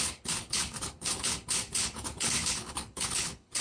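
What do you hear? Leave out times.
Steady, rapid typing on a 1973 Facit Odhner all-metal manual typewriter.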